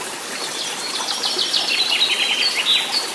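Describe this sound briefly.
Stream water rushing over rocks in small cascades, a steady wash, with a songbird singing over it.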